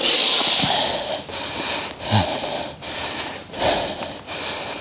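A person breathing hard, catching their breath after exertion: a loud, hissing exhale about half a second in, then slower breaths in and out every second or so.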